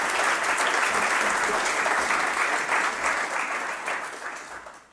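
Audience applauding: dense clapping from many hands, steady, then thinning out near the end before cutting off suddenly.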